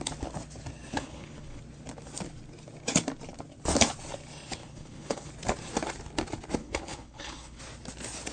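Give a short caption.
Cardboard tablet box being handled and opened: irregular scrapes, taps and crinkles of the cardboard and packaging.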